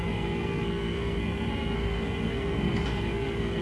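Steady electrical hum and hiss of the room and recording during a pause in speech, with a faint tick about three seconds in.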